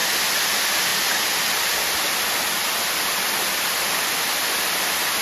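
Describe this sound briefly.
Waterfall rushing, a steady even roar of falling water.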